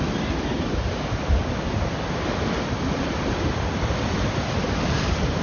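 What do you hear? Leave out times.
Atlantic surf breaking against rocky ledges, a steady rush of water, with wind rumbling on the microphone.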